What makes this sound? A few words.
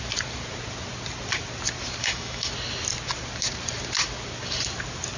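torque wrench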